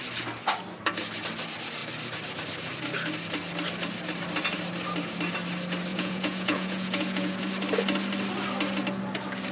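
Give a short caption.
Hand wet-sanding of body filler on a car fender with a sanding block: quick, continuous back-and-forth rubbing strokes of abrasive on the wet filler, broken by a few short pauses.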